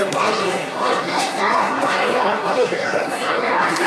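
Crowd of young children chattering and calling out at once, with many voices overlapping.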